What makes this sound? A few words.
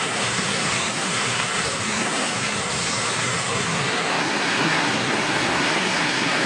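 river rapids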